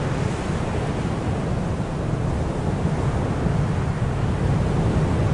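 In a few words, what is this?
rushing noise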